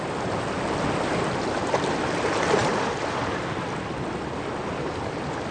椰油村, Koto island - sound of the waves
At the beach, sound of the waves
Zoom H6 +Rode Nt4